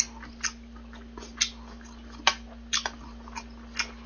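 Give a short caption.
Close-up eating sounds of a man chewing spoonfuls of seonji-gukbap (ox-blood soup with rice), with scattered sharp clicks and taps of a metal spoon in a stainless-steel bowl. A steady low hum runs underneath.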